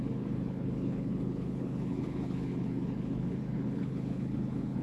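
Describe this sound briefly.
Riding lawn mower's engine running steadily under load, with the cutting deck engaged, while mowing grass.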